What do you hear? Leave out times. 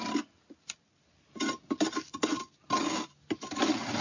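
Steel trowel scraping wet cement mortar out of a plastic bucket and spreading it over stones, in a run of short scrapes with pauses between and a few small knocks.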